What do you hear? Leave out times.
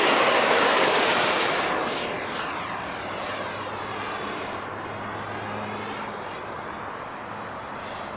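E-flite F-18 Hornet's 80mm electric ducted fan running with a high whine and rushing air as the jet takes off and flies.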